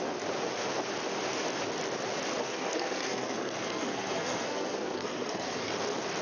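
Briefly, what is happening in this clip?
Jet boat running steadily at speed, its engine and water jet making an even, unbroken noise mixed with the rush of water.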